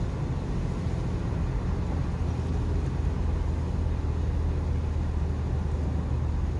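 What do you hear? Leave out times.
Car cabin noise at motorway speed: a steady low rumble of engine and tyres on the road.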